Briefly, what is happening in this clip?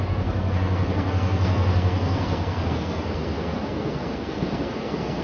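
Distant diesel-hauled freight train of bulk cement tank wagons passing, its wheels rolling over the rails under the low, steady drone of the diesel locomotive's engine working hard.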